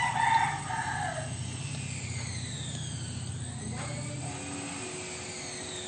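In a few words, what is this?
rooster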